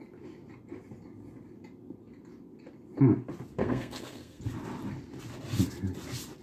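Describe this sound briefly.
A person chewing a crispy fried chicken sandwich: wet chewing with scattered small crunches and breaths.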